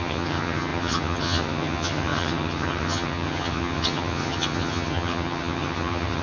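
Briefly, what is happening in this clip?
Close-miked eating of yellow noodles: wet slurping and chewing with many small, sharp mouth clicks, over a steady low hum.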